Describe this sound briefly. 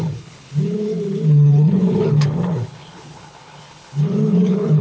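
Lion roaring.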